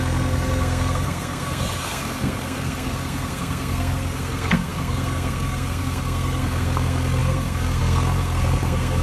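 Engine idling steadily with a low, even drone, and a single sharp knock about four and a half seconds in.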